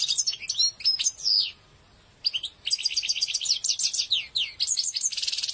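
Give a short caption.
European goldfinch singing: long phrases of fast, high twittering and trills, broken by short pauses.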